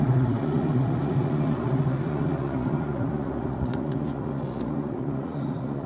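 Diesel train locomotive running with a steady low, throbbing hum that slowly gets quieter. A few sharp clicks and a short hiss come about four to four and a half seconds in.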